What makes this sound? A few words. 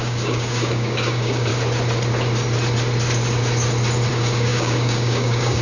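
air gun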